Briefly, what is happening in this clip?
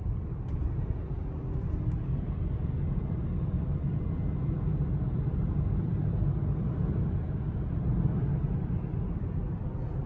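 Road and engine noise inside a BMW 4 Series cabin at highway speed.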